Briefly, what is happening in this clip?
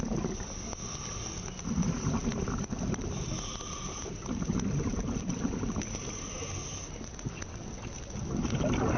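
Scuba diver breathing through a regulator underwater.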